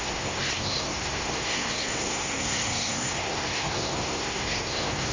Woody House, 南投縣埔里鎮桃米里 - Birds singing
Insect sounds, Birds singing
Zoom H2n MS+XY